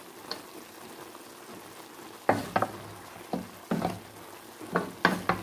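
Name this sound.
stir-frying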